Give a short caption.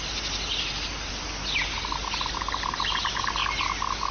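Rainforest ambience.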